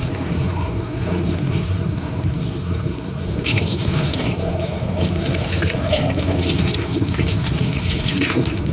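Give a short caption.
Water trickling and pouring from a broken CPVC water line into a puddle, over a steady low hum.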